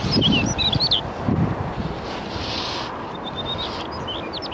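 A songbird singing two phrases, each a quick run of evenly repeated high notes followed by a jumble of swooping whistles. Low rustling is heard during the first second and a half.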